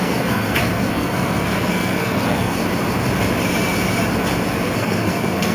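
Mercedes-Benz Citaro C2 city bus idling at a stop: a steady low engine hum, with two short clicks, one about half a second in and one near the end.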